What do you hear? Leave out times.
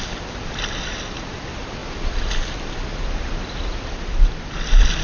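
Hooked nurse shark thrashing in shallow water, making short splashes.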